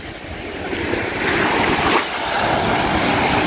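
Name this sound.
ocean waves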